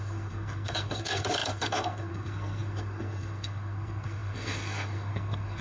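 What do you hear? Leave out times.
Scattered clicks and scraping as a bare 2.5-inch SSD is slid into an empty drive bay of a Dell R710 server and pushed onto the SAS backplane connector.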